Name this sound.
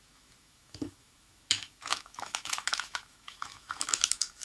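plastic packaging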